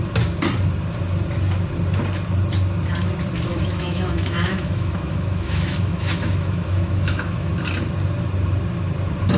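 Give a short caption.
Metal pots and pans clinking and clanking on a gas stovetop, in scattered knocks.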